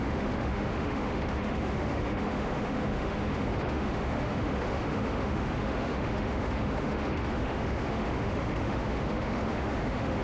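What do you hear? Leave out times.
VW Golf MK2's turbocharged 2.0-litre 16-valve engine running hard at a fairly steady pitch, with heavy road and wind noise, heard from inside the cabin at track speed.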